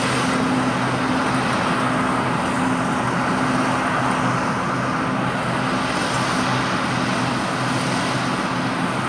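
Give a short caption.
John Deere 1075 combine harvester's diesel engine running steadily under load while it cuts and threshes wheat, its hum mixed with the dense rush of the machine at work.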